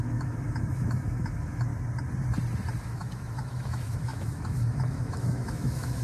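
Car engine and road noise heard from inside the cabin while driving: a steady low hum with faint, regularly spaced ticks.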